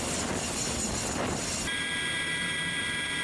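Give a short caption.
UH-60 Black Hawk helicopter flying, first a rushing rotor noise.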